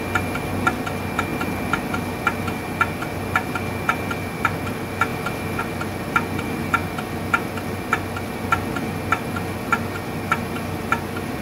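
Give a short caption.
Small gamma Stirling engine running.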